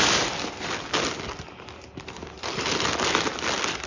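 Crinkling and rustling as a bag and its contents are handled, in several bursts with short pauses in between.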